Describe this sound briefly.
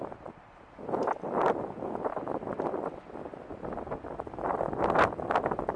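Wind buffeting the microphone of a handheld recording.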